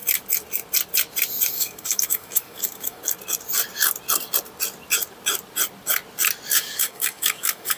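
Small serrated knife scraping the scales off a black sea bass: quick, rasping strokes, several a second.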